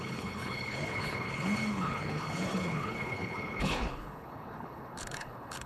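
San Francisco cable car rolling along its track with a steady high-pitched wheel squeal over a rumbling run, cut off abruptly about three and a half seconds in. A quieter stretch follows, with four short hissing bursts near the end.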